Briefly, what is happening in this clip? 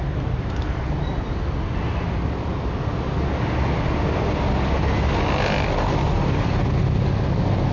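Road traffic: a steady low rumble with several vehicles passing one after another.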